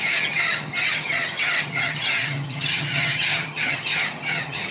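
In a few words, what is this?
parrot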